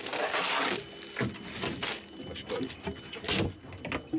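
Several sharp knocks and thumps on a boat, the loudest about three and a half seconds in. Under them runs a faint, steady high tone from the trolling motor's alarm, which is sounding for no known reason even though the battery is full.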